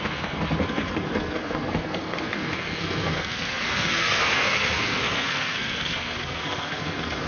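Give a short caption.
American Flyer 300AC toy steam locomotive and its cars running around the layout track.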